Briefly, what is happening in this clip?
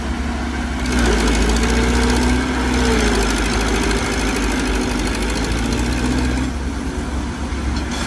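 Heavy diesel engines of earthmoving machinery running, the engine note shifting as they work.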